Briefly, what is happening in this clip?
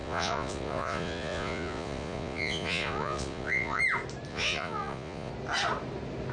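Pet parakeets, Alexandrine and blue Indian ringneck, calling in short squawks and chirps with brief gaps between.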